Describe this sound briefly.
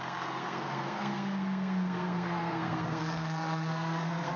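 Endurance race cars (LMP2 and LMP3 prototypes and GTE cars) accelerating hard on track, engine pitch climbing and dropping sharply at each upshift, one car after another.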